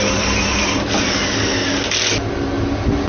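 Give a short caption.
Wood pieces being handled and fitted against a wooden cage frame.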